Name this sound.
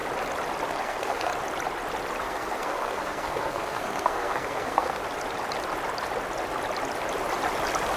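stream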